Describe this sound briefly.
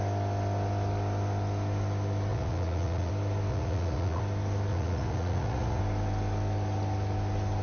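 Aquarium filter pump running with a steady electrical hum, strongest low around 100 Hz.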